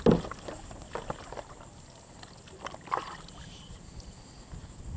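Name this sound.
kayak paddle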